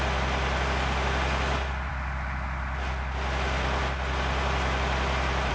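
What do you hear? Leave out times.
A vehicle's engine running steadily: a constant low hum under a continuous hiss of noise.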